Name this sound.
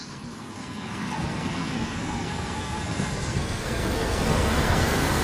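steam train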